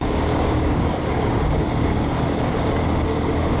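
Steady rushing noise of wind buffeting the camera microphone, heaviest in the low rumble, cutting in abruptly just after the start and cutting out abruptly near the end.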